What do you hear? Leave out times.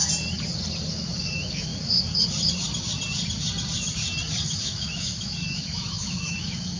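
Rural morning ambience.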